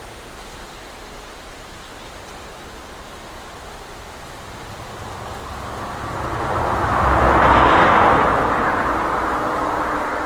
Soundscapes > Urban
Exterior ambience. Windy. Close to a busy road. AT BP4025 (X/Y) (inside Rycote's BBG with fur) into Sound Devices 302 into Sony M10 (Line input). Would be useful if Low pass EQ filter to remove the plants moved by the wind. ··························· Ambiente exterior. Soplaba viento. Cerca de una carretera concurrida. AT BP4025 (X/Y) (dentro del BBG de Rycote, con el pelo) al Sound Devices 302 al Sony M10 (Entrada de Línea). Quizás sirva con un Filtro pasa bajos para quitar la vegetación que mueve el viento.